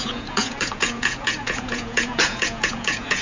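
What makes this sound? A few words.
spoon stirring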